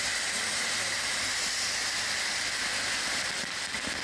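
Ground firework wheel of spark fountains burning with a loud, steady hiss. A few crackles begin near the end.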